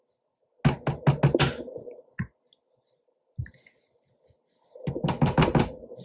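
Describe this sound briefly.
A spoon knocked against the edge of a dish in four quick runs of about five raps each, shaking off dollops of a thick cheese mixture.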